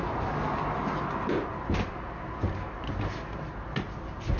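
Plastic Lego pieces clicking and knocking on a wooden tabletop as they are fitted onto a Lego Super Mario course: about five sharp clicks spread out, the first, about one and a half seconds in, the loudest.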